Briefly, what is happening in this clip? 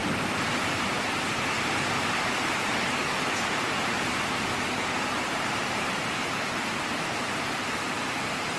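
Heavy rain falling on a tin roof: a steady, dense hiss.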